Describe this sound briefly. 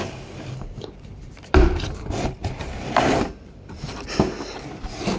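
Cardboard toy box being handled and pried at by hand: irregular taps and knocks, with scraping and rubbing of the cardboard between them, and the box now and then knocking on the tabletop.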